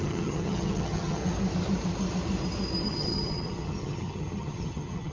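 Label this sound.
train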